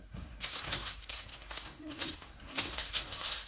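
Aluminium foil crinkling and a disposable plastic glove rustling as raw chicken legs are set down on a foil-lined baking tray: a quick, irregular run of short crackles.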